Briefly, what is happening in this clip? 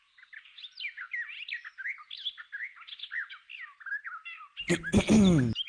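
Small birds chirping in a dense stream of quick twittering calls.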